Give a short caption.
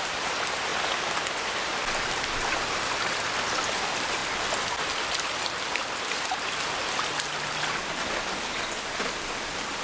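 Steady rain falling, with many separate drops ticking.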